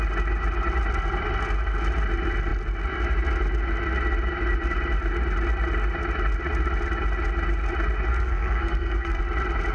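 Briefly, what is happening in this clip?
Motorcycle engine running at a steady cruising speed, with wind rumbling on the microphone of the moving bike.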